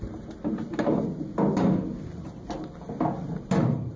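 Footsteps on a hard floor with some handling knocks: a few irregular thumps, the loudest a little before the end.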